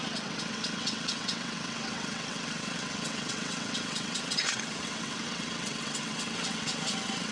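An engine running steadily in the background, with scattered light metallic clicks and one sharper clink about four and a half seconds in as the oily cast parts of a power steering gear box are handled and pulled apart.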